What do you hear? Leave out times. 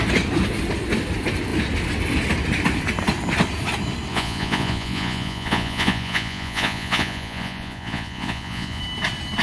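Freight cars, coal gondolas and hoppers, rolling past on the rails, their wheels clicking over rail joints above a steady rumble.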